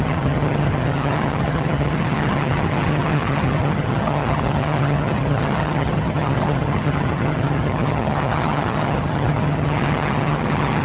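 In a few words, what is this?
wind noise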